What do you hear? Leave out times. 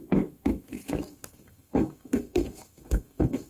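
Fingernails scratching and picking at tape seals on a cardboard figure box, with irregular small clicks, scrapes and rustles as the box is handled.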